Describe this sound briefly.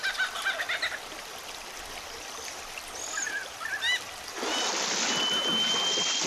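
Birds chirping along a bush river.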